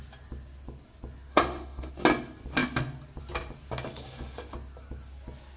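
Aluminium pressure cooker lid being fitted and closed onto the cooker: a string of metal knocks and scraping clicks, bunched between about one and a half and three and a half seconds in, over a low steady hum.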